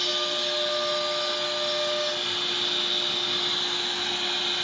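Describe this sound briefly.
CNC router cutting grooves into a board sheet: the spindle runs at a steady whine under a constant rushing hiss from the dust extraction.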